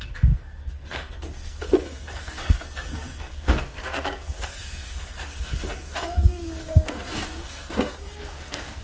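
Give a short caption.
Young children vocalising and babbling without clear words.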